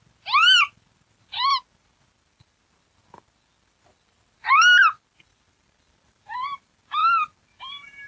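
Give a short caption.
Newborn kitten mewing.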